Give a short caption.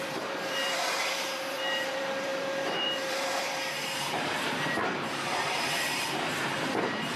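Forge shop machinery running around a hydraulic forging press.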